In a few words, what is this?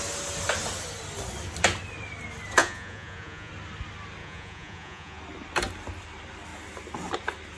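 cordless drill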